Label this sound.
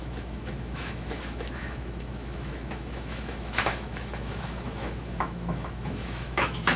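hair clippers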